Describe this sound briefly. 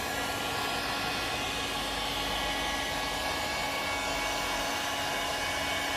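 Ozito hot-air heat gun running steadily: a continuous rushing blow of air with a faint steady whine, as it heats the fridge door's rubber seal to soften it.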